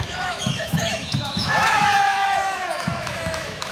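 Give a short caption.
Basketball bouncing on a hardwood gym floor during play, with voices calling and shouting in the hall.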